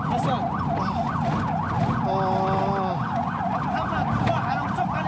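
Ambulance siren in a fast yelp, its pitch sweeping up and down about four times a second over a low engine rumble. A horn sounds for just under a second, about two seconds in.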